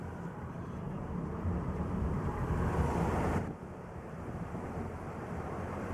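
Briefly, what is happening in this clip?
Road noise inside a moving car.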